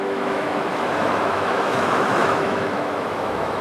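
Sea surf washing in with wind, the rush swelling to its loudest about halfway through.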